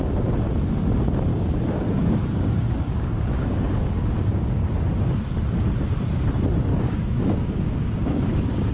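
Wind noise on a GoPro Hero7 Black's microphone while riding a motorcycle: a loud, steady rumble of air buffeting the mic.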